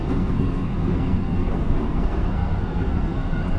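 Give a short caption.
Onboard running sound of an Odakyu 1000 series electric train, its wheels rumbling steadily on the rails, under the faint whine of its Mitsubishi GTO-thyristor VVVF inverter.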